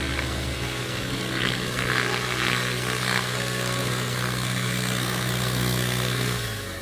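Small single-engine propeller airplane running at low power while taxiing. It is steady, then fades near the end.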